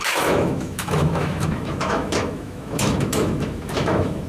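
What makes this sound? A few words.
cabinet door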